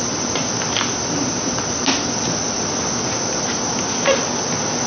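Steady high hiss under faint handling sounds of packing tape being smoothed onto a foam wing, with one sharp click about one and a half seconds in.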